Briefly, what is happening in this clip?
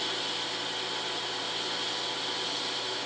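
DC TIG welding arc from a Forney Easy Weld 180 ST set to about 80 amps: a steady hiss with a faint steady hum as a bead is run on plate with filler rod.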